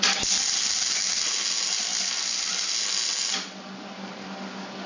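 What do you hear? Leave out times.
MIG welder, set at voltage 2 and wire speed 45, welding a steel sheet-metal patch panel.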